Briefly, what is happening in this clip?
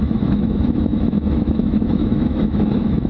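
Can-Am Maverick X3 side-by-side's turbocharged three-cylinder engine running under varying throttle on a dirt trail, its pitch rising and falling, heard from inside the cab with steady rumble from the rough trail and drivetrain.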